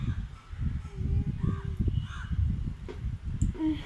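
Crows cawing several times in short calls over a low, uneven rumble.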